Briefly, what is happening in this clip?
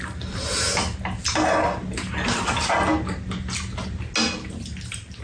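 Close-up eating sounds.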